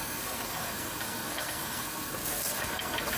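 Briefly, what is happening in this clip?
Curry mixture frying in a pot: a steady sizzle.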